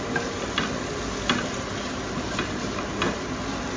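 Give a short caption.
Pressed tofu strips, preserved mustard stem and carrot sizzling in hot oil in a nonstick frying pan as a spatula stirs them, with scattered sharp clicks of the spatula against the pan.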